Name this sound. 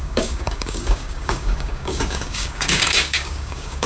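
footsteps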